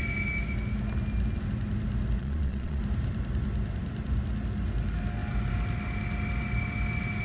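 Steady low mechanical rumble of running machinery with a faint high-pitched whine; a thin steady mid tone joins about four and a half seconds in.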